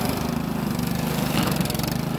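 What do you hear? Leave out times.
Eurosystem walk-behind flail mower running steadily under load, its petrol engine holding a constant speed as it cuts through tall grass.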